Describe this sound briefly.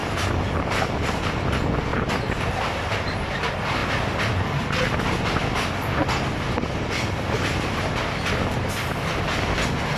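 Passenger train crossing a steel truss rail bridge, heard from the carriage side: a steady rumble with dense, rapid clattering of wheels on the rails.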